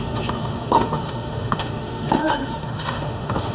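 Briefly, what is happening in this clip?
Tennis ball struck by rackets and bouncing on an acrylic hard court during serves and rallies.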